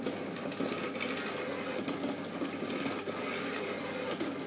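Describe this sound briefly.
Small electric motor of a rotating laser cat toy whirring steadily, with a few faint clicks.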